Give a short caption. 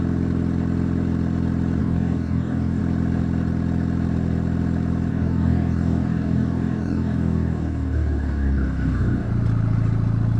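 Saturn Sky Redline's 2.0-litre turbocharged four-cylinder idling steadily at its raised cold-idle speed, loud through a muffler-less Solo race cat-back exhaust and catless downpipe.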